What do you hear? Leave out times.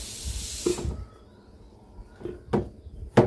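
Hot knife blade hissing as it melts into a PVC pipe wall.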